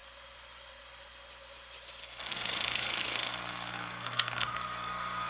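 Patton high-velocity fan's electric motor switched on with no blade fitted, spinning up about two seconds in and then running on high with a steady hum and a fainter higher whine. A couple of sharp clicks come near the end.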